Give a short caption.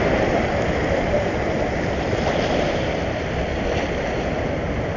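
Surf breaking and washing over shoreline rocks.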